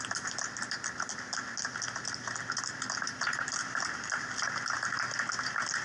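Audience applauding, with the separate hand claps easy to pick out.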